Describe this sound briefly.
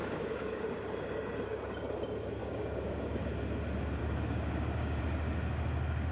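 V/Line passenger train rolling past over a level crossing, its carriages clattering by on the rails and the noise slowly fading as the train pulls away, over a steady low hum.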